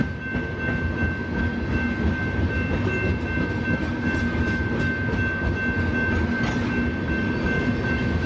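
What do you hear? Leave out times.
Freight train tank cars rolling steadily past over a grade crossing: a continuous rumble and clatter of steel wheels on the rails. A crossing bell rings steadily over it.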